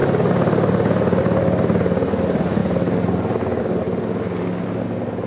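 Helicopter in flight: a rapid rotor beat over a steady engine hum, starting abruptly and easing slightly in the second half.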